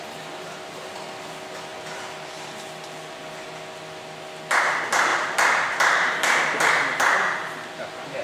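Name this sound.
applause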